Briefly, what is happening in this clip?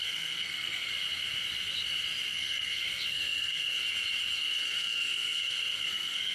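Steady, high-pitched chorus of insects in summer forest, swelling and easing a little a few times.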